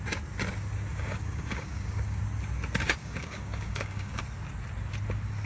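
Light clicks, scrapes and rustles from a phone being handled and moved about under a car, over a steady low hum.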